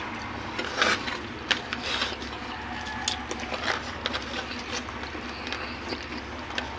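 Eating by hand: chewing and lip smacks, with fingers scooping rice and chicken off a plate. Irregular short wet clicks and smacks, busiest in the first few seconds.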